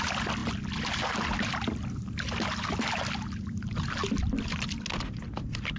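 Water sloshing and lapping against a small boat's hull in irregular swells, with a steady low hum underneath.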